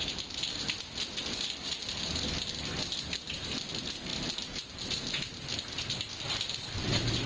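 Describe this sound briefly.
Heavy monsoon rain falling steadily on a concrete patio and pool, with many close drops ticking.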